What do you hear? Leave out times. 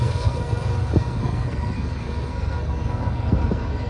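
Union Pacific grain train rolling away, a steady low rumble of its wheels on the rails with a couple of sharp clacks.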